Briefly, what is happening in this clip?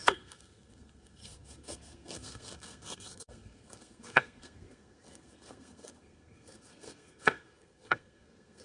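Large kitchen knife cutting the rind off a whole pineapple on a wooden cutting board: scraping strokes through the tough skin, with sharp knocks at irregular intervals as the blade strikes the board.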